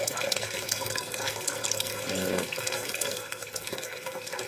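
Kitchen tap running steadily, its stream splashing over a small parrot held under it and into a bowl in a stainless-steel sink.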